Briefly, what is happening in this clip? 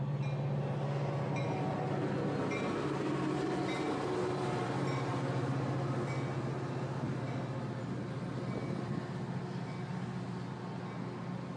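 Metra F40PHM-2 diesel locomotive approaching with its bilevel commuter coaches.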